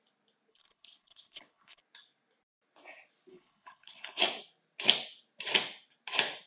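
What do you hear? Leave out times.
Plastic housing and gear parts of a vintage National KP-150S electric pencil sharpener being handled and taken apart by hand: a series of separate clicks, knocks and short scrapes with brief silences between them.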